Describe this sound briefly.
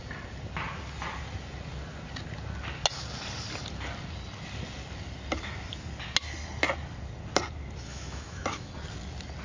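Metal spoon tapping and scraping against a steel cooking pot while fish in curry are turned.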